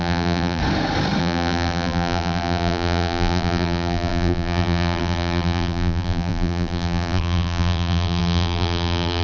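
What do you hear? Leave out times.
Diesel farm tractor engine running steadily under load, pushing soil with a front blade.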